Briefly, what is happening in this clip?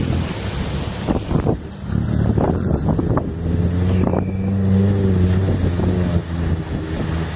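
4x4 engines running under load and revving as the vehicles plough through deep floodwater.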